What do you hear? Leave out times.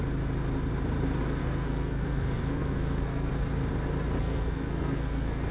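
A vehicle's engine running steadily under way, with a constant rushing noise over it.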